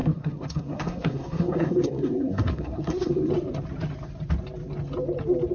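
Several tippler pigeons cooing over one another in low, wavering calls, with many scattered sharp clicks and taps.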